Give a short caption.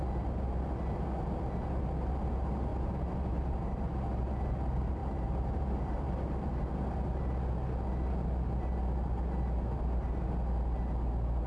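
Steady road and engine noise heard from inside a car's cabin while driving at speed, a constant low rumble with no change.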